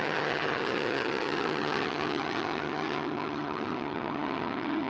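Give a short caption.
Boeing 787-9 Dreamliner's twin jet engines at takeoff power.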